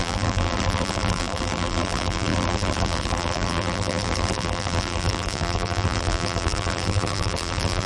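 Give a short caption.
Kubota SL41 tractor's diesel engine running steadily as it pulls a Kubota UZK300 levee plastering machine, whose rotor churns and packs soil along a rice paddy levee.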